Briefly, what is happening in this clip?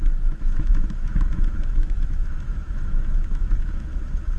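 Steady wind rumble and road noise picked up by a handlebar-mounted camera on a bicycle riding along a street, with no clear individual events.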